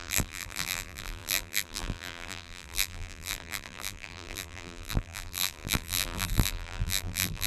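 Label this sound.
fishing reel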